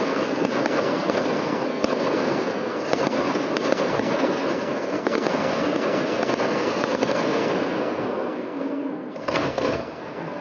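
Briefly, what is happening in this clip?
Fireworks going off in a dense, continuous barrage packed with sharp bangs and crackles.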